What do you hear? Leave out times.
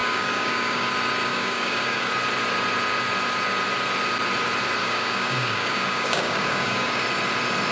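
Milling machine spindle running with an end mill cutting a 45-degree face across a metal block, a steady whine that holds its pitch throughout.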